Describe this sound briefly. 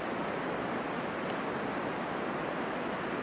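Steady rush of running water.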